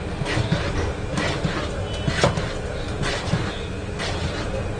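Wooden spoon stirring a thick bread-cake batter in a large bowl, scraping and knocking against the bowl's sides in an uneven rhythm of about two strokes a second.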